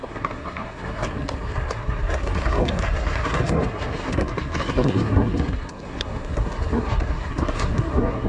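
Wind buffeting the microphone over the crunch and rattle of a fat-tyre e-bike riding across gravel and loose dirt, with many small clicks and knocks from the tyres and bike.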